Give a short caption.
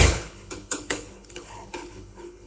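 Utensils handled around a dosa pan on the stove.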